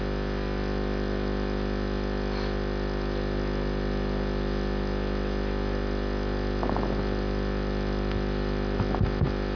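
Steady electrical mains hum through the room's microphone system. Near the end come two sharp thumps a moment apart as a gooseneck table microphone is grabbed and handled.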